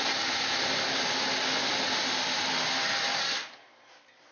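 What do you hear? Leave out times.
Cordless drill running steadily as it bores a hole into the model airframe's structure.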